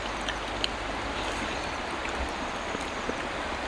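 Steady outdoor background hiss with a few faint scattered clicks, and a brief low pitched hum right at the start.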